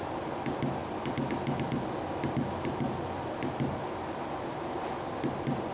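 Small tactile pushbuttons on a breadboard clicking as a finger presses them repeatedly, in quick irregular runs of clicks, over a steady low hum.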